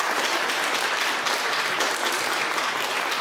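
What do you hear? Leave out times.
Audience applauding: dense clapping that starts at once, holds steady.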